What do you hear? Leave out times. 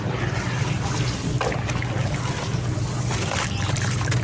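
Hands squelching and sloshing through wet sand-and-cement slurry in a tub, with a few sharp splats as lumps are squeezed and broken apart.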